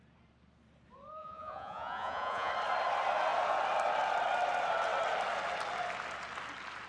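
Large auditorium audience applauding and cheering, with a few whoops. It starts about half a second in, swells, then dies away near the end.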